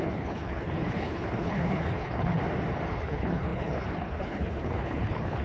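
Toei Shinjuku Line 10-300 series subway train running between stations, heard from inside the passenger car: a steady low rumble of wheels on rail, with a few heavier swells partway through.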